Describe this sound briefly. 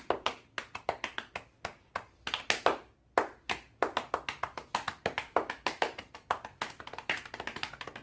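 Chest drumming.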